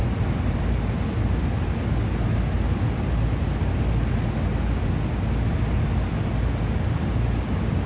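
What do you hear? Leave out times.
Steady low rumble of city background noise, an even hum and hiss with no distinct events.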